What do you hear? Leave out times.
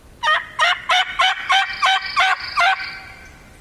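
Wild turkey gobbler gobbling, loud and close.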